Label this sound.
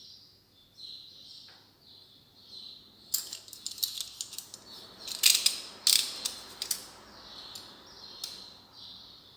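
utility knife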